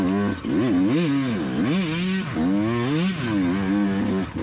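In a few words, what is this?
dirt bike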